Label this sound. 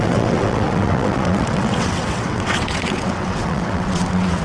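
ambient noise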